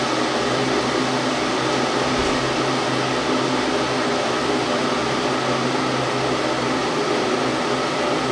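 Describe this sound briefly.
Electric water-heating machine running as it heats water: a steady hiss with a low electrical hum, unchanging, as the water warms toward a boil.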